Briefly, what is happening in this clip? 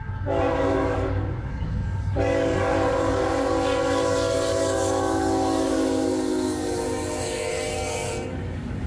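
A GE ET44AC locomotive's air horn sounds several blasts as the train approaches and passes.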